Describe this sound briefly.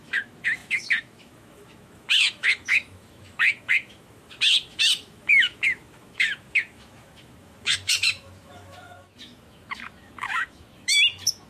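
Long-tailed shrike (cendet) singing: a rapid string of short notes in runs.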